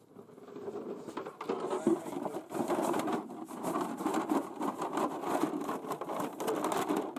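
Rustling and scraping of hunting gear, such as goose decoys and a camouflage blind, being handled and carried through grass, with many small crackles. It starts about half a second in and goes on steadily.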